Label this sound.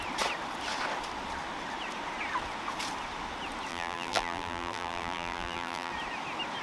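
river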